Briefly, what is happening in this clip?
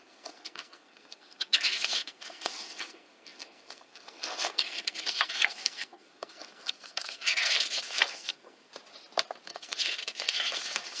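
Paper pages of a paperback coloring book being turned and pressed flat by hand.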